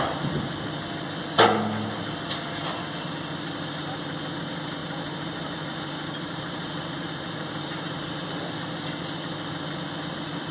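SM42 diesel shunting locomotive idling with a steady hum. Two sharp knocks about half a second and one and a half seconds in, the second ringing briefly.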